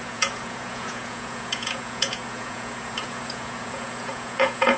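Small metal clicks and ticks from handling the Columbia phonograph soundbox: a few separate clicks, then near the end a quick even run of ticks, about four a second.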